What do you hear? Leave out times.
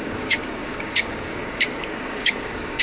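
A hatching bird peeping from inside its cracked egg.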